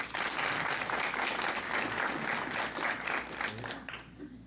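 Audience applauding with fast, dense clapping that dies away about four seconds in.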